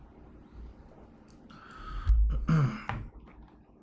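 A man clears his throat about two seconds in: a breathy rasp with a low thud under it, then a short grunt that falls in pitch.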